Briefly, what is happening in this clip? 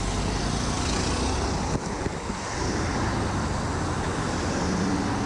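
Busy multi-lane road traffic passing close by: car and van engines and tyre noise, swelling and fading as each vehicle goes past.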